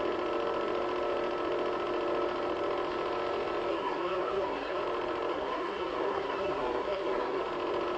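Home-movie film projector running: a steady mechanical whirr with an even hum.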